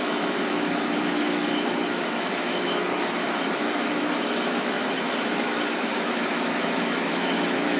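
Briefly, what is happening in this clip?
High-speed jumbo roll slitting and rewinding machine for tissue paper running at about 800 metres a minute: a steady rushing noise of rollers and moving paper web with a low hum running through it.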